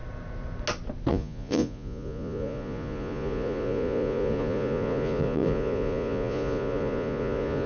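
Three clicks of control buttons. A small fan's high whine stops, then the Silentnight dehumidifier's fan spins up with a short rising tone and settles into a steady hum, like a very small fan.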